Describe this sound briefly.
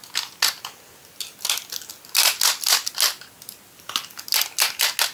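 Parts of a G1 Transformers Sixshot toy clicking and knocking as they are rotated and repositioned by hand. Scattered sharp clicks.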